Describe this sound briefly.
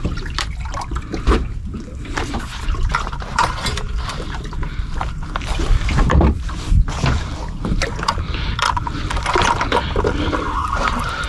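Small boat sitting on the water, water slapping and sloshing against the hull, with scattered knocks and clatter on the boat.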